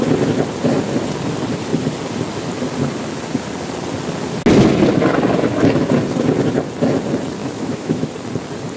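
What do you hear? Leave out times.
Steady rain with three thunderclaps.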